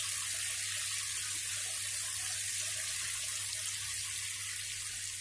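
Sliced onions sizzling in hot oil in a kadhai, just added for light frying: a steady hiss that eases off slightly near the end.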